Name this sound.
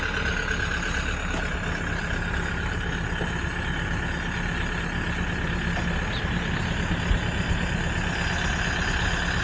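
engine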